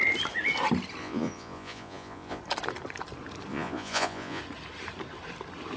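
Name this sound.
goat chewing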